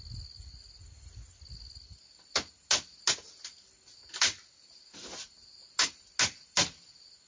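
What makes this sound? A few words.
bamboo knocking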